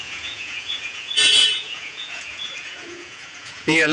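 Birds chirping faintly over outdoor background noise, with one louder, brief call about one and a half seconds in.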